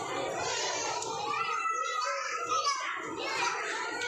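A crowd of young children chattering and calling out at play, many voices overlapping; one high child's voice rises above the rest from about two seconds in.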